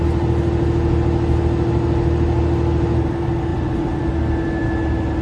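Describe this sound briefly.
Mercedes-Benz Citaro C2 LE city bus heard from inside the cabin while under way: a steady engine and road drone with a constant whine held above it.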